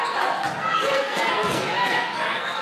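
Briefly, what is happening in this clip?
Basketball game in a large gym: a ball dribbling on the hardwood floor, with players and spectators calling out in the echoing hall.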